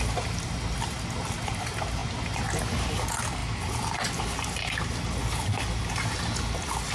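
XL pitbulls chewing raw chicken: irregular wet bites and crunches, with two sharper crunches around the middle.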